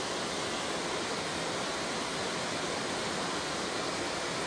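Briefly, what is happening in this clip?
Waterfall cascading down a broad sloping rock face: a steady rush of water.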